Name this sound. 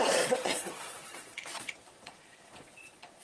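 cough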